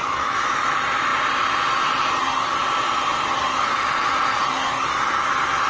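Handheld heat gun blowing steadily, warming freshly poured epoxy resin so it flows and its air bubbles rise out.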